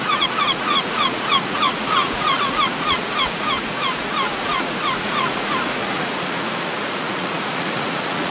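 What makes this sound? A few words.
gull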